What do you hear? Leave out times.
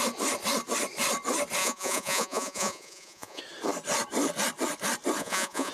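Hand saw with a curved blade cutting across a split log half.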